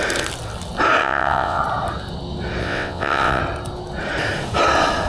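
A man breathing heavily, out of breath from exertion: three loud breaths about two seconds apart, the first, about a second in, the loudest.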